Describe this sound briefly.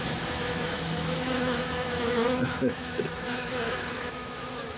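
Honeybees buzzing close to the microphone: a steady, even hum of wingbeats.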